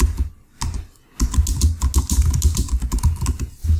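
Typing on a computer keyboard: a couple of separate keystrokes, then a fast run of keystrokes from about one and a half seconds in.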